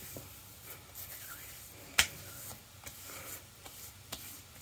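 Hands patting and rubbing aftershave splash into the face: faint skin-rubbing with a few sharp slaps or smacks, the loudest about two seconds in.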